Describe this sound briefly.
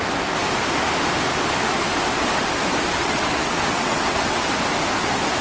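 Rapids and a small waterfall on a river, water rushing and splashing over rocks in a steady, even rush that never lets up.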